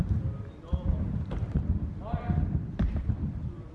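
Someone bouncing on a trampoline: a run of irregular low thumps from the bed and the landings, with a short voice about two and a half seconds in.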